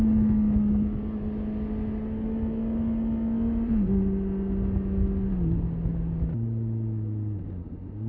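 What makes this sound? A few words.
motorcycle engine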